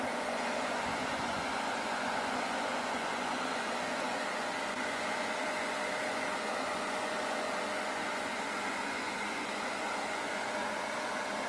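Leaf blower running steadily at full power, forcing air up a long pipe extension into a roof gutter to blow out leaves and dirt. It is a steady rush of air with a motor whine, and it stops abruptly near the end.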